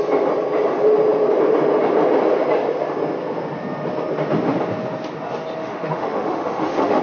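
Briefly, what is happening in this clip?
Inside a JR East E233-7000 series train's motor car while running, with wheels clacking over rail joints.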